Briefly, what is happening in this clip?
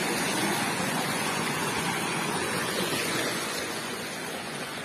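Rocky mountain stream rushing and splashing over boulders in small cascades.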